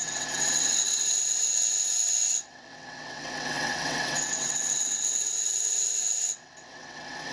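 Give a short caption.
Tool and cutter grinder running with a steady whine while a twist drill is held by hand against the wheel's corner to thin its web and narrow the chisel point.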